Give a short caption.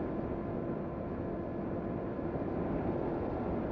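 RC model airplane's motor and propeller running at a constant pitch.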